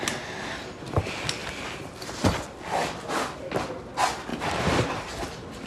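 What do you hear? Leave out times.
Irregular rustling with a few light clicks and knocks, the sound of small objects being handled and rummaged through.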